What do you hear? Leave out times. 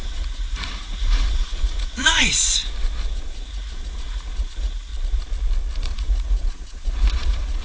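Snowboard sliding and scraping over snow, with wind buffeting the body-worn camera's microphone as a steady low rumble.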